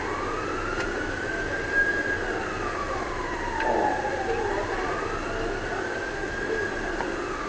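A siren wailing, its pitch rising and falling slowly about once every five seconds.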